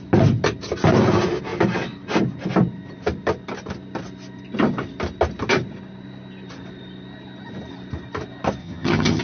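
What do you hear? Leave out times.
Hand saw cutting wood in three runs of back-and-forth strokes, each stroke rising and falling in pitch.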